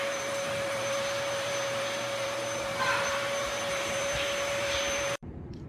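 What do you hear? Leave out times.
Orison low-profile bladeless ceiling fan spinning up.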